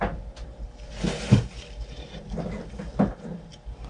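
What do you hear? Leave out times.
Eight-strand fibre rope being worked by hand during an eye splice.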